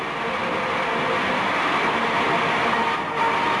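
Large audience applauding steadily as a finalist is named.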